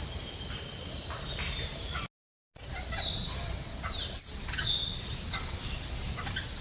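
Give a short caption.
Plain parakeets (Brotogeris tirica) calling: many short, high-pitched chirps in quick, irregular series, over a steady high hiss.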